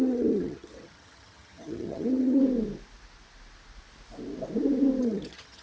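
Male pigeon cooing in courtship display: three low coos of a bit over a second each, evenly spaced, each falling in pitch at the end.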